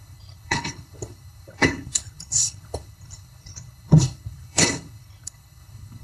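A handful of soft clicks and knocks from fried chicken pieces being set on a bed of rice in a steel pot, the loudest near four seconds in.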